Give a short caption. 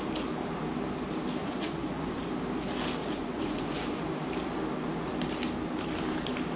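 Paper wrapping of a piston ring set rustling and crinkling in gloved hands as the rings are unwrapped, in short irregular crackles over a steady background hum.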